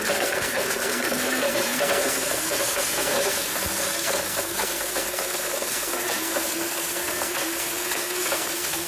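Blendtec blender running flat out on golf balls, the hard pieces clattering and rattling against the plastic jar as they are smashed and ground up. The motor's whine rises in pitch over the first few seconds, then holds steady.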